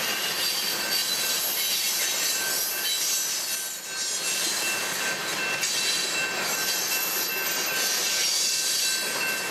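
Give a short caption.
Covered hopper cars of a freight train rolling past on steel rails: a steady rush of wheel and rail noise with faint recurring clacks, and a thin, steady high-pitched wheel squeal held over it.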